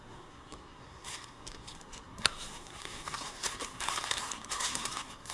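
Paper food wrapper crinkling and rustling as it is handled, faint at first with a few light crackles and fuller from about two-thirds of the way in.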